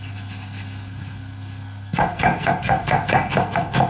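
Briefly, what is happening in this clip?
Chef's knife dicing an onion on a cutting board.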